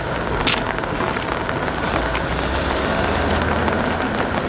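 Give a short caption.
A BR 50 class 2-10-0 steam locomotive standing with steam up, giving off a steady hiss with a low rumble now and then.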